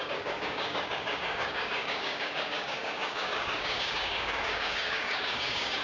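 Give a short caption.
Durango and Silverton narrow-gauge steam train passing, its wheels clattering over the rail joints.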